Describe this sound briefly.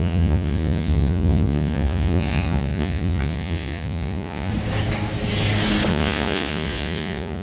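Riding a high-speed chairlift: a low rumble with wind on the microphone.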